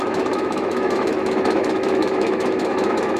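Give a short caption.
Hendey 14x6 metal lathe running steadily under a boring cut, a boring bar cutting inside the spinning metal workpiece. The sound is a constant pitched tone from the lathe's drive with a wavering higher tone above it.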